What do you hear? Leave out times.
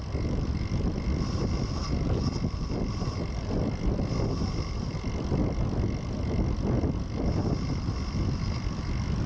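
Wind buffeting the microphone of a camera on a moving bicycle, a dense fluttering rush.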